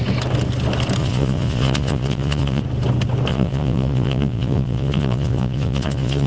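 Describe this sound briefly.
Hailstorm: hailstones falling and striking hard surfaces in a dense, continuous patter of sharp clicks, over a steady low hum.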